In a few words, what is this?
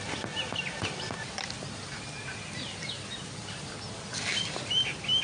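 mortar and pestle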